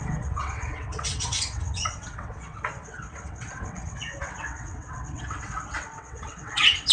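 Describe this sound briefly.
Exhibition budgerigars squawking and chirping in short harsh bursts, several quick calls to a burst.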